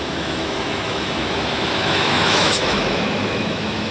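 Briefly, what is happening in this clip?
Road traffic: diesel trucks running steadily as they come on, with a car passing close.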